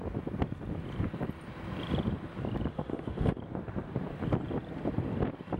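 Strong gusty wind blowing across the microphone: a loud, uneven low rumble broken by many sharp pops as gusts hit.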